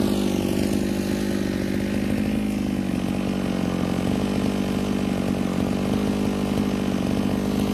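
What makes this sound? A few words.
brush cutter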